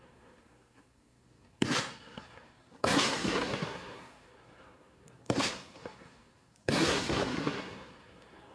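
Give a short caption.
Happy Family 'In Sight' multi-shot firework cake firing.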